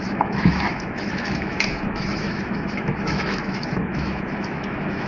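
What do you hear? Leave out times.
A gloved hand squishing and rubbing a wet yoghurt-and-spice marinade into raw chicken pieces in an aluminium pot, with small irregular wet clicks. A faint steady hum runs underneath.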